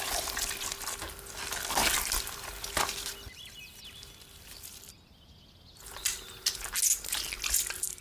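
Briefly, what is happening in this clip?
Close-up food-preparation sounds in short separate takes: scattered clicks and knocks.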